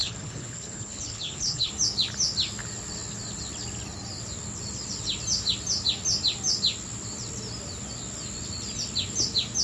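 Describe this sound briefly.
A songbird singing the same phrase over and over.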